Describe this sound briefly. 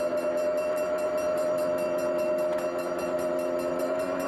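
Homemade ride-on mini train rolling along its narrow-gauge steel track, with a steady whine made of several pitches held together.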